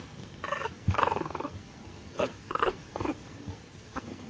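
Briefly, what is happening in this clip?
Chihuahua puppy growling and yapping angrily in a string of short bursts, some with a falling pitch, with brief pauses between them.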